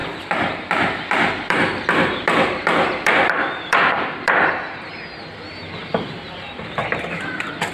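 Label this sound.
knocking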